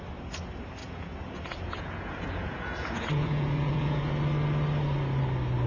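Car engine running with a steady low hum. About halfway through it gets louder, with a clear engine note that then slowly drops in pitch. Faint scattered clicks sound throughout.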